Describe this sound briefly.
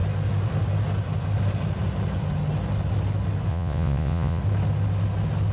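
Harley-Davidson XL1200L Sportster's air-cooled 1200 cc V-twin running at idle.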